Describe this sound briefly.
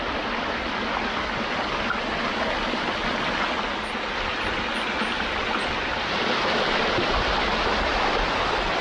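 A mountain brook rushing over rocks.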